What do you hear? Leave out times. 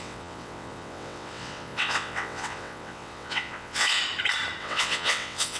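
Steel parts of a Chevrolet Lanos five-speed manual gearbox clinking and knocking against each other as the gear shafts and rear cover are handled during reassembly.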